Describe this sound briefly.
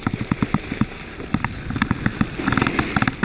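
Snowboard sliding and scraping over packed, groomed snow on a downhill run, coming in uneven surges as the edge bites and releases.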